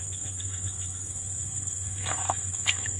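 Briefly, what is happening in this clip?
Steady high-pitched chorus of crickets.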